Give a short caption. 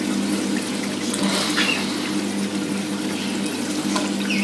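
Home aquarium running: a faint, steady trickle of circulating water over a low, steady hum from its pump, with a few small clicks.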